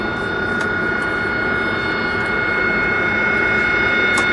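Jet engine running steadily on a flight line: an even rushing noise with a high, constant whine.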